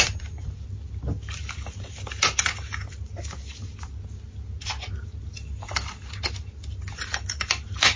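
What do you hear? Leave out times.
Irregular clicks and taps of a Nikon D90 camera body being handled: its small plastic and metal parts knock as it is put back together and a lens is fitted.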